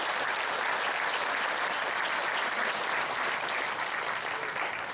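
Audience clapping steadily, a dense even patter of many hands.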